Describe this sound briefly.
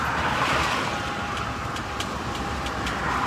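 Steady road traffic noise: motor vehicles running.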